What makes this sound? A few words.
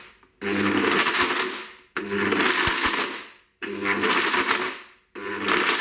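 blender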